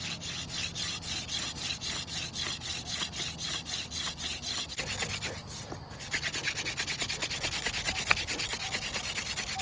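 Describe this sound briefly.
Wooden hand-drill spindle spun back and forth between the palms, its tip grinding in the notch of a wooden fireboard to make a friction fire: a rhythmic hissing rub.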